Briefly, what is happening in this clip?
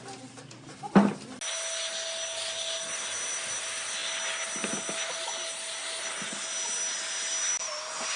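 A few wooden knocks.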